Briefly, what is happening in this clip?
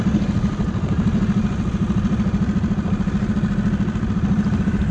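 Small outboard motor on an inflatable boat running at a steady slow trolling speed, a continuous even drone with no change in pitch.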